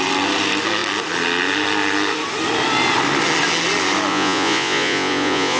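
Several dirt bikes racing past, their engines revving up and down in overlapping notes as they accelerate through a turn.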